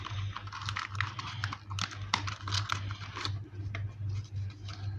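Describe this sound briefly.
Hands handling a sticker set's clear plastic wrapping and cardboard packaging.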